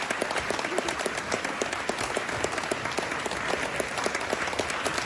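Concert audience applauding, a dense and steady sound of many hands clapping.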